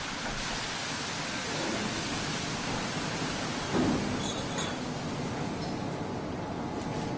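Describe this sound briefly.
Steady rushing noise on a fishing trawler's deck at sea, wind and water over the hum of the ship's machinery.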